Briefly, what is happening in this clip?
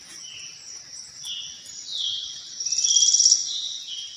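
Outdoor insect chorus: a steady high-pitched chirring.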